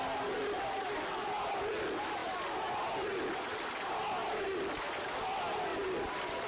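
Loud dense crowd of football supporters chanting and shouting together, heard from right inside the crowd, continuous throughout.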